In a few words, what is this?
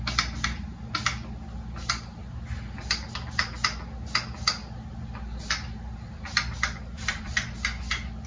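spray bottle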